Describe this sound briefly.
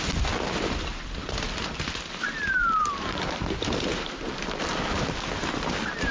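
Rustling and crackling of footsteps moving through dry leaves and undergrowth.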